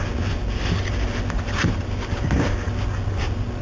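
Soft scuffling and a few brief knocks as a Chinese Crested dog tugs at a toy held in a hand, over a steady low hum.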